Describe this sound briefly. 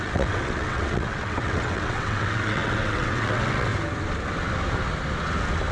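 Off-road jeep driving along a rough, stony dirt track: engine running steadily under tyre noise from the loose stones, with wind on the microphone at the open side window.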